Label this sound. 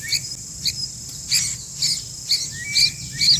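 bulbul chicks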